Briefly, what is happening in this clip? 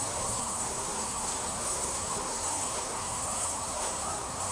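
Honeybees buzzing steadily over an opened hive.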